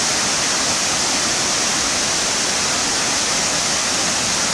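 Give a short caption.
Whitewater rapids and a waterfall rushing steadily: a loud, even wash of churning water that never lets up.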